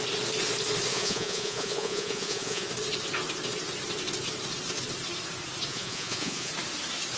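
Washing machine filling with water: a steady rush of running water with a faint hum under it.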